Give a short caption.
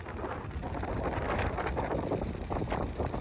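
Gusty hurricane wind buffeting the microphone with a heavy low rumble, over the wash of rough surf.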